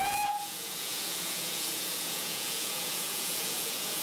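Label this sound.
steam locomotive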